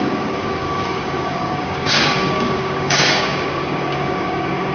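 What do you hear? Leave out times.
Stainless steel bottle turntable running, with a steady motor and gear hum. Plastic bottles knock on the steel table and guide rails now and then.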